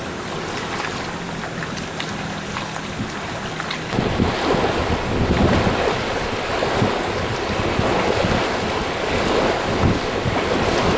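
Wind buffeting the microphone over surf noise, rising abruptly about four seconds in, with gusty swells after that. Before the rise it is quieter, with a faint low hum.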